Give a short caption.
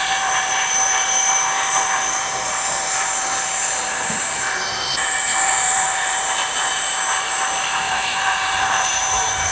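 Electric hair clipper running steadily and cutting short hair as it is worked along a comb, a buzz with a high whine.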